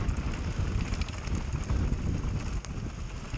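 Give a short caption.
Mountain bike riding fast down a rough trail: tyres rumbling over stones and dirt, and the bike rattling with many small knocks.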